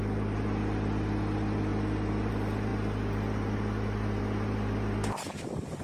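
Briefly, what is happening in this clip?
Steady low drone of a running engine on a mobile service truck, a strong hum with higher overtones.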